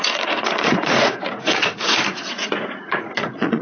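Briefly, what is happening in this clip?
Hard plastic toy keys and their plastic packaging tray being handled.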